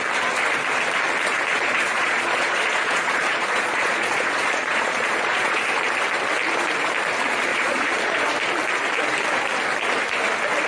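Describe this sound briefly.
A large audience giving sustained, steady applause, many people clapping at once, with some cheering voices mixed in.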